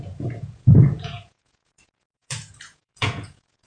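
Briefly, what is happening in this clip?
Plastic K'nex pieces being handled and snapped together: scattered sharp clicks and short rattles.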